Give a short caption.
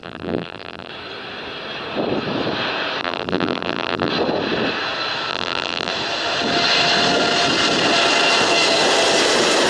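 Boeing 747-8 freighter on landing approach.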